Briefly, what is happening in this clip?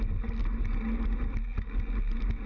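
Wind buffeting the microphone of a camera worn by a moving BMX rider, mixed with the rumble of bike tyres rolling on the paved track. Loud and steady.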